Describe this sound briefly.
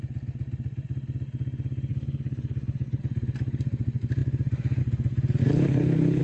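Small single-cylinder four-stroke pit bike engine running at idle, blipped up and back down with short throttle revs several times.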